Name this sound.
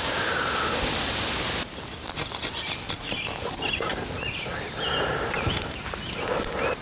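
cord wrapping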